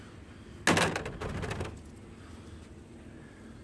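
A short clatter of rough native copper pieces knocking against each other and a wire-mesh sieve tray as a piece is put down and another picked up, starting about a second in and dying away within about a second.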